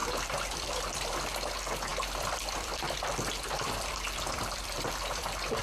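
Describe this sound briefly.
Monsoon rain on a small mountain stream: a steady rush of running water with many small drop splashes.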